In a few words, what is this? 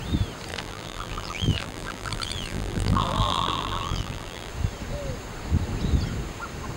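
bird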